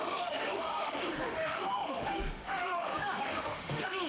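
Several people talking over one another, with no single clear speaker, in a large, reverberant space.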